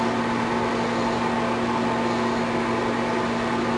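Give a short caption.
Steady hum with an even hiss underneath, unchanging throughout, like a motor-driven appliance or fan running.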